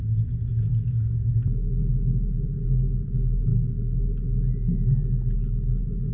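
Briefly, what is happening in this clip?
Boat engine running steadily at idle, a constant low drone.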